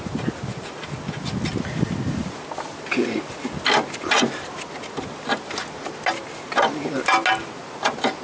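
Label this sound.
hand tools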